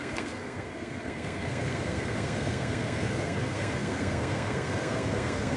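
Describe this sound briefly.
Steady rush of a fast river running through rapids and over boulders.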